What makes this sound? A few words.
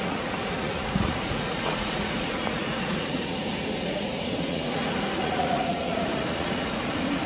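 spray can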